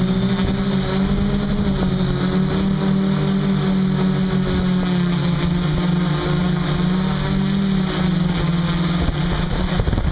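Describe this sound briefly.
Electric motors and propellers of a MikroKopter X8 eight-rotor multicopter, heard through its onboard camera. They give a steady pitched hum with a slight wavering in pitch.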